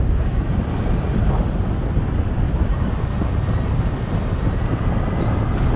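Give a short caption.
Wind buffeting the camera microphone in paraglider flight: a steady low rush of airflow.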